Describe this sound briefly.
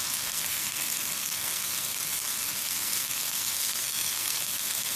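Thin slices of beef sizzling steadily on a non-stick stovetop Korean BBQ grill pan.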